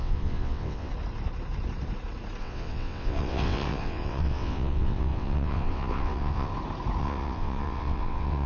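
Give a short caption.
Diesel engine of a 12-wheel Ashok Leyland truck running with a steady low rumble as the truck moves slowly over dirt.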